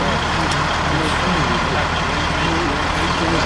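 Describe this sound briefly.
Large mobile crane's diesel engine revving under load as it lowers a precast concrete culvert section.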